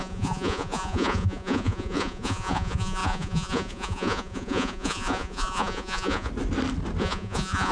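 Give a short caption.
Crushed ice being chewed: a dense, irregular run of crisp crunches and crackles with no let-up.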